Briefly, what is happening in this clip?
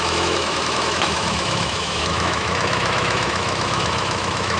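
Austin Metro's four-cylinder A-series engine with an SU carburettor idling steadily while it warms up from cold.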